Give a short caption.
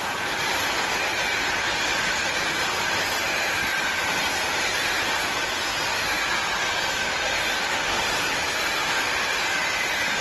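Container wagons of a long intermodal freight train rolling past, a steady loud noise of wheels on the rails.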